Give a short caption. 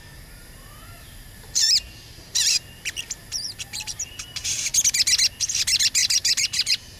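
Male olive-backed sunbird (sogon) calling: loud, sharp, high "cuit cuit" chirps at irregular intervals.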